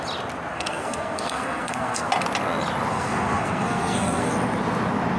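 Scattered small metallic clicks and one sharp tap about two and a half seconds in, from hands working a hose clamp on a transmission-cooler hose and handling the cooler, over a steady outdoor background rumble.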